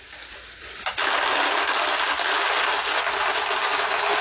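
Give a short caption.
Expanded clay pebbles poured from a plastic bag into a plastic planter.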